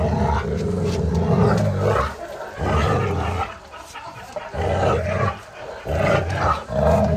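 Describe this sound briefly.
A Boerboel mastiff growling deeply in long, rough bouts.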